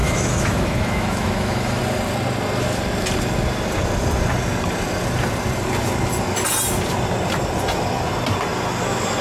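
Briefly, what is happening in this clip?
A motor running with a steady low hum, with a few sharp knocks and clicks over it.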